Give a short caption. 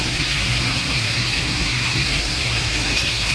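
Metal lathe's drive running with a steady hum.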